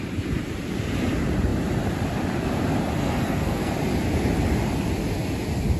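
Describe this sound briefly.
Sea surf breaking on a pebble beach.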